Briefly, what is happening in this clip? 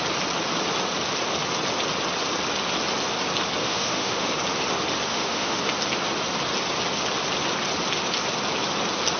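Steady rain falling on forest leaves: an even, continuous hiss with scattered individual drop sounds.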